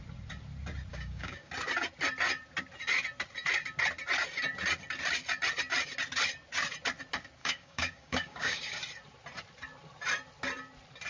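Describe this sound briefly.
Metal trowel scraping and working wet cement mortar in rapid, uneven strokes, with clinks of metal on metal.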